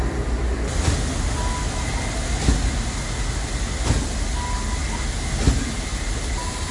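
Ol49 steam locomotive standing with steam hissing around its wheels over a low steady rumble, the hiss growing louder about half a second in. A sharp knock comes about every second and a half.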